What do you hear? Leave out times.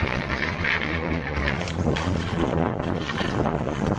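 Loud wind buffeting the microphone at the open window of a moving MSRTC bus, over the bus's engine and road noise.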